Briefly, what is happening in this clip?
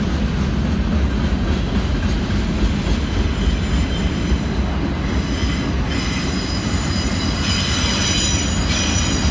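Freight cars rolling past on the rails: a steady rumble and clatter of steel wheels over the track.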